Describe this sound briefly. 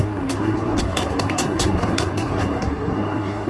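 Metal spoon stirring yeast and sugar into a little water in a stainless-steel mug.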